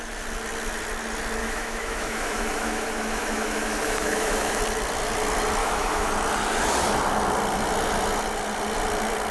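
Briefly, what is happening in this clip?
Steady wind rush and rumble over the camera microphone while riding a bicycle on a paved road.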